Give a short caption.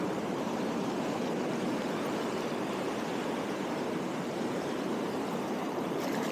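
Shallow sea water washing over rocks at the waterline, a steady rushing wash.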